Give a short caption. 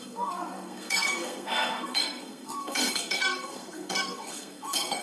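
Metal fork and spoon clinking and scraping against a ceramic plate while noodles are twirled and scooped up, in a series of irregular clinks.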